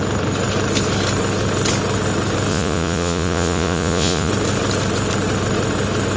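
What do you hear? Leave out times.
A car engine idling steadily, heard from inside the cabin, with a scattering of short snips and crinkles as scissors cut through plastic packaging.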